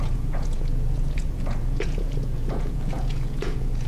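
A metal spoon stirring a thick, sticky mix of red beans and rice and pimento cheese in a stainless steel mixing bowl. Soft wet squelching comes with irregular little clicks of the spoon on the bowl, and two sharper knocks, about two seconds in and a louder one near the end.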